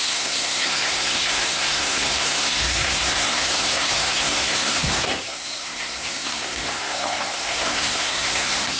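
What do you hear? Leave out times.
Whole egg-coated tilapia deep-frying in hot oil in a pan.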